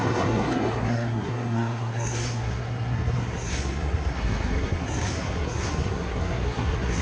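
Heavy truck engine running as it passes on the road: a low steady drone that eases off a little midway and swells again near the end. Faint short hisses come through about every second and a half.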